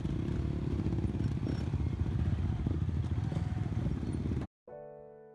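Several scooters and small motorcycles running at low speed as a group rolls off along a dirt track, heard from one of the bikes as a dense rumble. About four and a half seconds in it cuts off abruptly and a piano chord starts, ringing and slowly fading.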